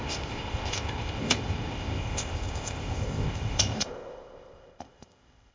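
Outdoor ambience at night: a steady low rumble with occasional sharp clicks, cutting off abruptly about three and a half seconds in. Two faint clicks follow near the end.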